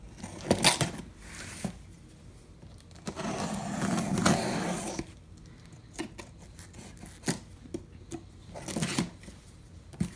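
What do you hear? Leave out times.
A cardboard shipping box being opened: packing tape cut and torn, with cardboard scraping and rustling.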